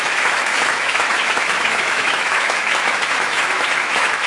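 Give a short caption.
Audience applauding.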